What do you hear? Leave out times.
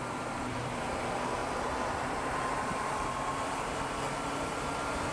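Honda CB650F inline-four engine running at cruising speed under steady wind and road noise. The engine tone steps up and back down a few times as the throttle is opened and eased.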